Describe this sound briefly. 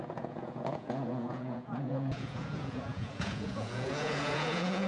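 Rally cars at full throttle on a tarmac stage, one after another.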